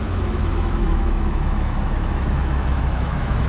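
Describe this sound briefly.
Street traffic with a steady low engine rumble.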